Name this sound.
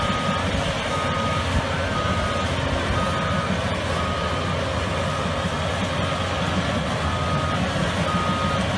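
excavator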